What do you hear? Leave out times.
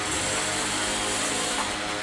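A steady mechanical drone with a low hum under an even hiss.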